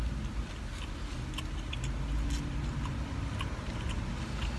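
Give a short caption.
Chewing with small, irregular mouth clicks from eating a burger, over a steady low vehicle rumble.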